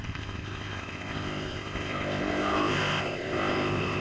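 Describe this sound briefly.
Honda CRF230F trail bike's single-cylinder four-stroke engine, heard from the bike itself, revving up and easing off again and again with a few sudden drops as the throttle closes or a gear changes. Sharp knocks come in from the bike over bumps.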